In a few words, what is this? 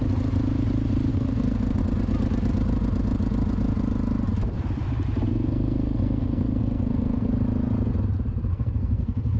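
ATV engine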